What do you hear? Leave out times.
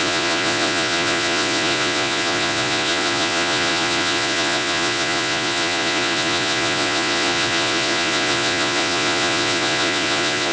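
JET metal-turning lathe running steadily, its motor and geared headstock giving an even mechanical hum with several steady tones, as it turns a test bar between centers.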